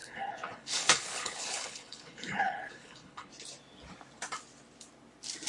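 Scattered light clicks, taps and rustles of small objects being handled on a workbench, with a louder rustle starting just before the end.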